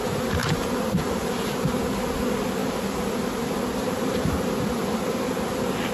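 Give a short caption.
Honeybees buzzing steadily around an opened hive, a continuous hum.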